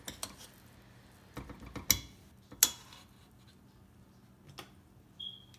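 Metal spoon scooping rice and clinking against the side of a stainless steel pressure cooker pot: a few scattered light clicks, the loudest about two seconds in, and a short high ring near the end.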